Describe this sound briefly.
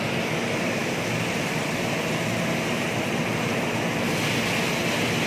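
A large kadai of oil deep-frying over its gas burner: a steady, loud roar of bubbling oil.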